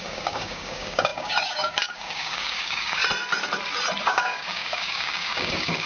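Curry frying and sizzling in a pan while it is stirred, a utensil scraping and clinking against the pan in short clusters about one and a half seconds in and again around three and a half seconds in.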